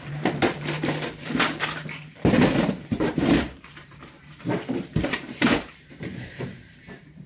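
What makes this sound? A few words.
packing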